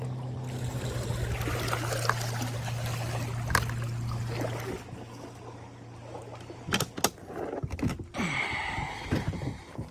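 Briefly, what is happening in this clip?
A steady low motor hum with water splashing and trickling.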